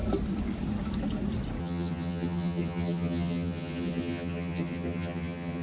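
Water running steadily into a man-made wishing well's basin, a continuous pouring trickle with a steady low hum underneath.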